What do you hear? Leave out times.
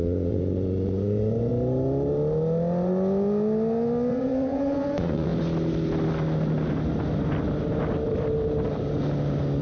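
2016 Honda CBR1000RR inline-four through a Toce aftermarket exhaust, heard from the rider's seat on the move.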